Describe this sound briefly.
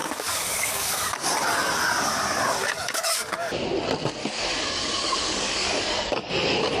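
Skateboard's urethane wheels rolling and carving on the concrete of a skatepark bowl, a continuous rolling noise that swells and fades as the board moves through the transitions. Sharp clacks and knocks of the board's impacts break in many times.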